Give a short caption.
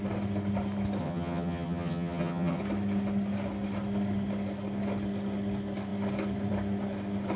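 Front-loading washing machine during a wash cycle.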